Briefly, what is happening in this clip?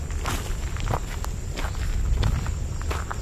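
Footsteps walking steadily along a dirt path strewn with dry leaves and grass, a continuous run of irregular crunching steps.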